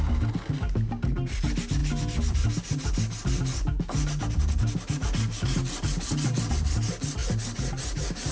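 Hand sanding with a sanding sponge on the wooden edge banding of a cabinet top: quick, even back-and-forth scratchy strokes, starting about one and a half seconds in, pausing briefly about three and a half seconds in, and stopping near the end.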